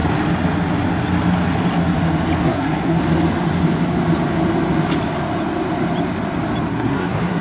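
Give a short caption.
Outboard-powered patrol boats running through choppy inlet water: a steady engine drone under the rush of wake and waves, with wind buffeting the microphone.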